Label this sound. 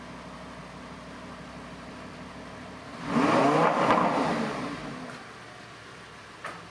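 car engine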